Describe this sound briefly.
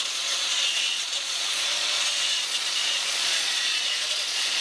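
Angle grinder running under load, its disc cutting into a rusted steel pickup-truck frame rail: a continuous harsh grinding hiss, with the motor's pitch wavering as the disc is pressed into the cut.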